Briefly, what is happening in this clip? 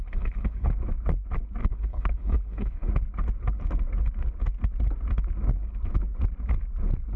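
Wind buffeting a board-mounted action camera's microphone and water rushing under a kitesurf board at speed.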